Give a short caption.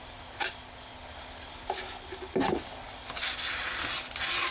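Wooden spatula clicking and tapping against a lacquered board.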